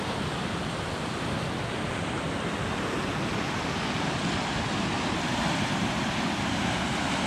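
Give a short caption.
Steady rush of water pouring through a small rapids-style waterfall over rock ledges, an even unbroken roar.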